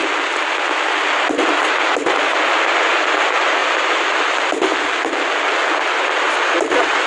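Fireworks display: sharp bangs of bursting shells every second or so, some in quick pairs, over a steady dense hiss.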